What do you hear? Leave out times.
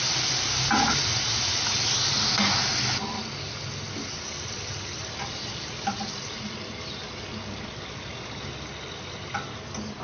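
French fries sizzling in hot oil in a pan, with a slotted metal spatula stirring and scraping against the pan and a couple of sharp clicks.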